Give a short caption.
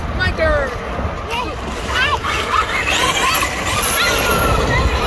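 Traxxas Rustler RC truck's electric motor whining in short rising and falling revs as it is driven away across the dirt, over a low rumble of wind on the microphone.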